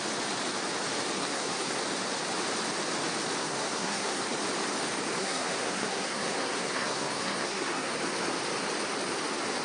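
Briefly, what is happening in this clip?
Small waterfall pouring over rock into a waterhole: a steady, unbroken rush of falling water.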